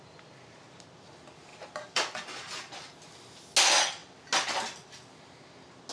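Metal hand truck and a heavy battery cabinet clattering as the cabinet is slid off the nose plate: scrapes and clanks, then a loud metal bang about three and a half seconds in as the hand truck is shoved upright, followed by a shorter rattle and a small click near the end.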